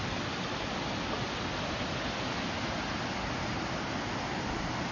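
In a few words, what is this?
creek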